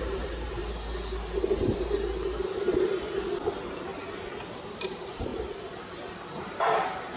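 Insects chirping in repeated high trills that come and go every second or two. A short, louder burst of noise cuts in near the end.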